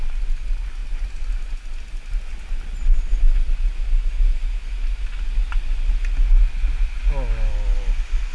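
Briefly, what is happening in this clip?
Mountain bike riding down a dirt and gravel trail, heard as a steady low rumble of wind and ride vibration on the bike-mounted camera's microphone.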